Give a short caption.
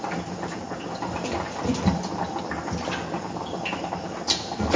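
A mung bean dish simmering in a frying pan over a gas flame: a steady low bubbling with scattered soft pops and ticks.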